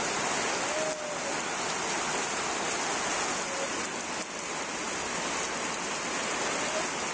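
Heavy rain pouring down steadily, a constant hiss of rain on corrugated tin roofs and a flooded concrete yard.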